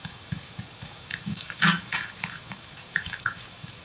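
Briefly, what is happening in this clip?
Small plastic spoon stirring a thick paste in a small glass bowl: soft, irregular scrapes and clicks against the glass.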